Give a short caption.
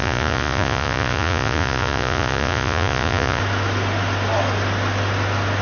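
Steady low drone of a fire engine's motor running to drive its water pump, over a constant hiss.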